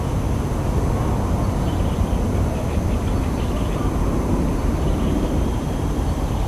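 Steady low outdoor rumble with no clear pitch, and a single light click near the end.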